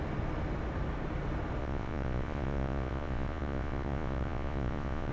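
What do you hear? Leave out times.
Royal Enfield Interceptor 650's parallel-twin engine running steadily at cruising speed, under a constant rush of wind and road noise.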